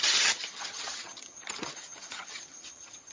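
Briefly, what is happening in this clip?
Sheets of printed paper being handled and shuffled.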